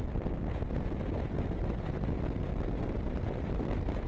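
Steady wind rush on the microphone of a motorcycle at road speed, with the bike's engine and tyre noise blended underneath.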